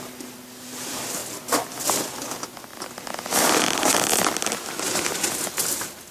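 Soft rustling and scuffing noises, coming and going, loudest about three and a half to four and a half seconds in.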